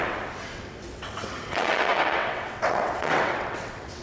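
Weights in a weightlifting gym: four heavy thuds, one right at the start, the loudest a little under two seconds in, and two more close together near the end, each ringing out in the hall's echo.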